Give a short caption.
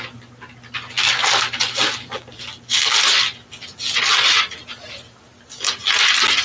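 Pages of a Bible being turned and handled, a series of short papery rustles and swishes.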